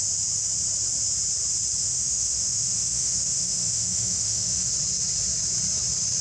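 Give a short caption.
A loud, steady, high-pitched drone of cicadas in the forest canopy, with a steady low rumble beneath it.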